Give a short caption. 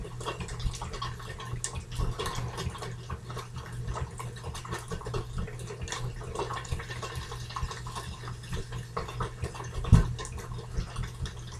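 Steady, dense crackle and hiss of food frying in a hot pan, over a low steady hum, with soft scrapes of a knife spreading guacamole on a tortilla.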